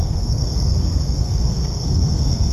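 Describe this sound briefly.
Steady chorus of crickets trilling in one constant high band, over a steady low rumble.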